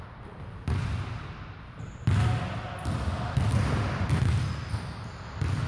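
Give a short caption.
Basketballs bouncing on a hardwood gym floor as several players dribble and shoot: repeated, irregularly spaced thuds that echo in the large gymnasium.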